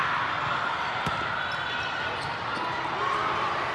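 Busy volleyball hall: a steady din of many players and spectators talking and calling, with a single sharp ball hit about a second in.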